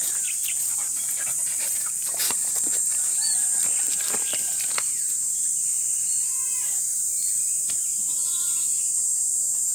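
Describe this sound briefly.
Steady high-pitched drone of insects.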